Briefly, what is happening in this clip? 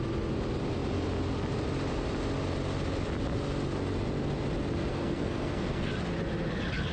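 Racing kart engine running hard through a lap, its pitch rising and falling as it accelerates out of corners and slows into them. It is loud throughout, with a few short bursts of higher hiss.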